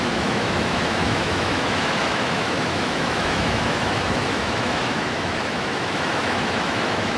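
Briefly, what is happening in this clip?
Tropical cyclone wind and heavy rain: a loud, steady rushing noise as gusts tear through trees and rain pours down.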